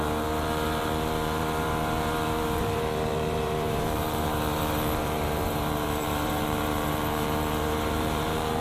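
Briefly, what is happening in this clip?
Yamaha WR155R's single-cylinder engine revving up under acceleration.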